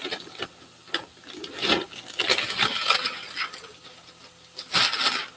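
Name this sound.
paper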